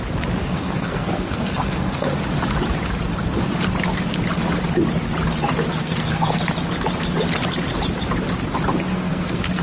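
Electric trolling motor humming steadily while it holds the boat on spot lock, under wind rumbling on the microphone, with scattered light ticks of choppy water against the hull.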